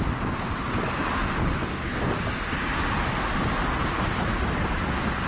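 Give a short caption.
Wind buffeting the microphone of a camera on a moving bicycle, over a steady rush of road traffic noise.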